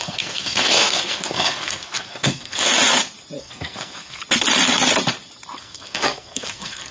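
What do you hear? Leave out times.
Work on a felled sago palm trunk.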